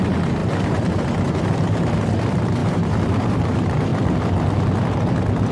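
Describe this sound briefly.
Supercharged nitro funny car engine running steadily at idle, a loud continuous rumble with a low hum and no revving.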